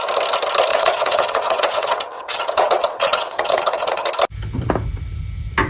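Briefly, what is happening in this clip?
Hand ratchet clicking rapidly in short back-and-forth strokes, running in torque converter bolts.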